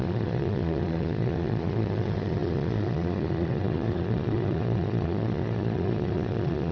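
An engine idling steadily: a continuous low hum with a faint steady tone, unchanging throughout.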